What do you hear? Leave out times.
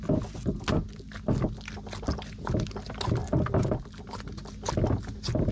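Bread dough being kneaded by hand in a wide unglazed clay dish.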